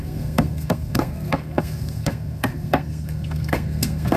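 Heavy machete (golok) chopping fresh fish on a thick wooden chopping block: a quick run of sharp chops about three a second, a short pause, then two more chops near the end.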